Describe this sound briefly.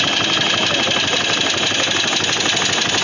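Compressed-air-driven engine of a hand-built scale model half-track tractor running steadily with a rapid, even mechanical beat.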